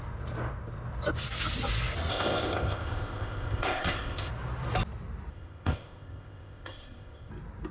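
Tap water running briefly over cubed pumpkin in a stainless steel steamer basket, then several sharp metallic clanks of steel cookware being set down and handled, the last followed by a short metallic ring.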